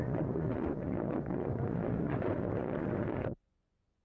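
Wind buffeting an outdoor microphone, an uneven rough rumble over a steady low hum. The sound cuts off suddenly about three and a half seconds in.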